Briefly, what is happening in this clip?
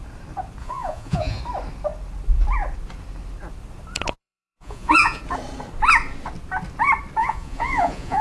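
Several young puppies whimpering and yipping: many short high calls, each rising and falling in pitch, in quick runs with brief pauses.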